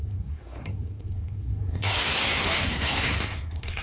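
Plastic poly bubble mailer rustling and crinkling as it is handled, starting about two seconds in and lasting about a second and a half, after a few faint clicks.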